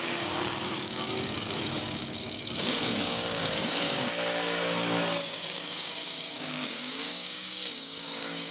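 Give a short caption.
Drag-racing car engines revving hard, their pitch repeatedly climbing and dropping, with more than one engine heard at once.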